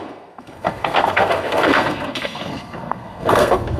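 Wooden pallets toppling one into the next in a chain reaction: a dense run of knocks and clattering wood lasting about a second and a half, then another burst of wooden clatter near the end.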